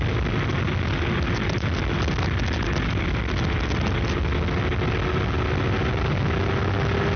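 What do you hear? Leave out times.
Honda CBR250RR's parallel-twin engine pulling hard at speed in fourth gear.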